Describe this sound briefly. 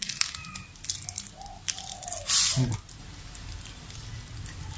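Food preparation by hand on wooden chopping boards.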